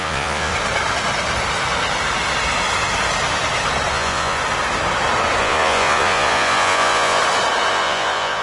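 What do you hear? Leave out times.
Long freight train of tank and hopper wagons passing close by behind two ÖBB electric locomotives.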